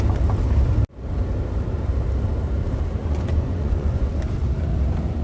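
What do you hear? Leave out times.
Low rumble of tyres rolling over rutted beach sand, heard inside the cabin of a Tesla Model X, an electric SUV with no engine sound.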